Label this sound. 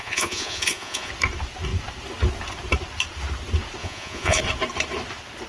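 valve spring compressor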